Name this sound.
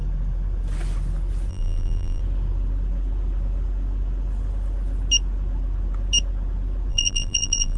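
scan tool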